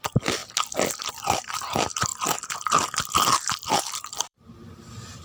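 Close-miked crunchy chewing: a quick run of crisp crunches and bites that cuts off abruptly near the end.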